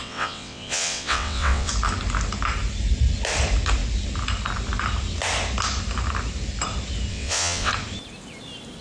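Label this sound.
birds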